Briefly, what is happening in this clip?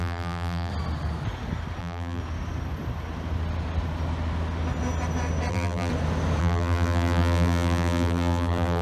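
Heavy dump trucks' diesel engines running as they drive past, over steady road and traffic noise.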